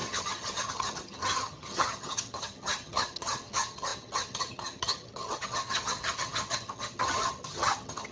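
Steel spoon scraping and rubbing against a fine wire-mesh strainer in quick, irregular strokes, pressing wet blended puree through the mesh.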